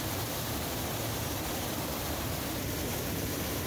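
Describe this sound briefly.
Waterfall pouring onto rocks into a foaming plunge pool.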